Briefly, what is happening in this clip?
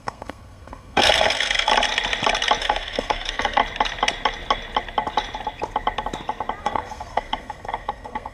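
Handling noise right at the camera's microphone.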